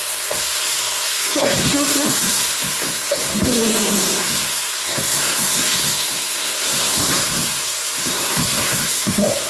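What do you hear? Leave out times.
Chicken pieces and chopped tomatoes sizzling in oil in a metal pot, with a steady hiss, while a wooden spatula stirs them, scraping and knocking against the pot many times.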